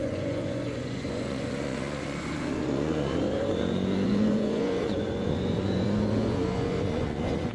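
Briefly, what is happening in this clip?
CFMOTO 800MT Explore's parallel-twin engine with a 285-degree firing order, KTM-derived, running under way.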